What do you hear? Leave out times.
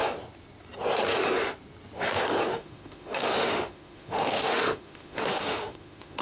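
Balloon whisk folding egg-yolk batter into meringue in a glass bowl: a soft wet swish with each stroke.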